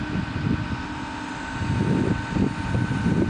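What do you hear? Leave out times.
A Ford F550's 6.4L diesel engine running steadily with a constant whine as the Altec AT37-G articulating boom is raised and extended on hydraulics.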